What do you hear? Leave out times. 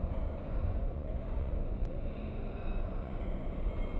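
A steady low rumble.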